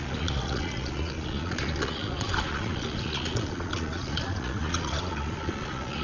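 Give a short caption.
Close-miked chewing and mouth sounds of a person eating, with many small scattered clicks over a steady low hum.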